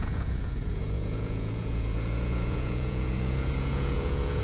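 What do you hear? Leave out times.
Honda Silver Wing 400 maxi scooter's parallel-twin engine running under way, heard onboard with wind rushing over the microphone.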